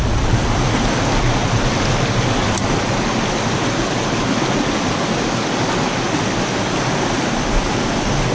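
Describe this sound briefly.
Steady rush of running water from a small creek cascade spilling into a pool.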